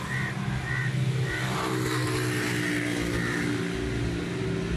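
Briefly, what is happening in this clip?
An engine running steadily in the background.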